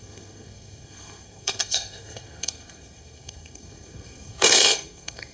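Light clicks of double-pointed knitting needles knocking together as the knitting is handled, in a cluster about one and a half seconds in, with a few fainter ticks after. Near the end comes a short, louder rustling hiss.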